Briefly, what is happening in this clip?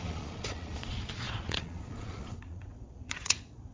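Small sharp clicks of a brass quick-connect pressure-washer nozzle tip being handled at the spray gun's coupler.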